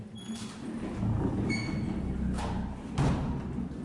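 A door being opened and closed, with thuds and knocks from carried gear. There are two short high squeaks early on and two sharp bangs in the second half.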